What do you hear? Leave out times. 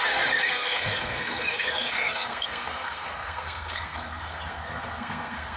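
A few sharp knocks as a wooden stick jabs a damaged 6S lithium-polymer drone battery.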